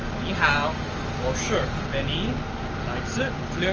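Steady city street traffic hum, with a man's voice speaking over it.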